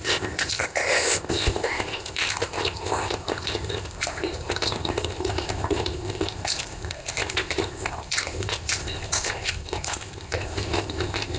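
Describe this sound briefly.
Close-miked chewing and wet mouth sounds of a person eating boiled cocoyam and egg with pepper dip by hand: a steady run of small, sharp, irregular smacks and clicks.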